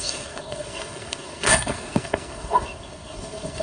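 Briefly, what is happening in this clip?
Blacksmith's hammer striking hot iron on a small anvil.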